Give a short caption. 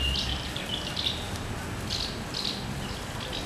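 House martins calling, with quick runs of short high chirps throughout, over a low background rumble.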